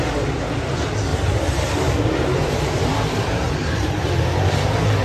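Dirt late model race cars' V8 engines running around a dirt oval, heard from the grandstand as a steady, loud engine noise whose pitch wavers up and down as the cars circle.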